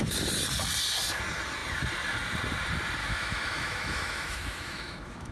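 Pull-cord igniter of a PULL START FIRE firestarter block, thawed after a week frozen in ice, going off with a sharp snap as the cord is pulled, then hissing as the block smokes. The hiss is loud for about a second, then quieter and steady, and stops about four and a half seconds in.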